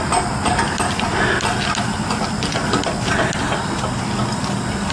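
A few sharp, scattered clicks and light knocks, about five over a few seconds, from handling and fitting the parts of a concrete picnic table, over a steady background hiss.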